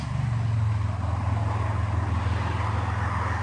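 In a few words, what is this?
minivan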